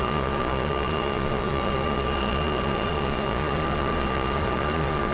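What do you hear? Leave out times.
Helicopter engine and rotor noise heard from inside the passenger cabin: a loud, steady drone with several high whining tones.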